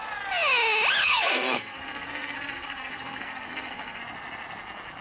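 Cordless drill/driver running with a motor whine as it drives a stainless steel screw through a soft rubber bumper foot into a wooden cutting board. The whine is loudest and its pitch dips then climbs sharply about a second in, then it runs steady and stops suddenly near the end.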